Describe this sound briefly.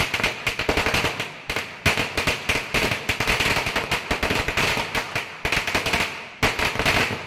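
Firecrackers going off in a rapid, unbroken run of sharp bangs.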